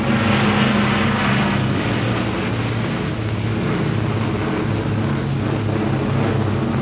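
Piston engines of propeller fighter planes running steadily in flight, a level drone that cuts off suddenly near the end.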